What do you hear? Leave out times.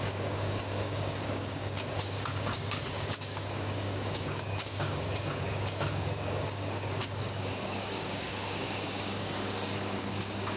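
Automatic dog-poop bag-on-roll making machine running.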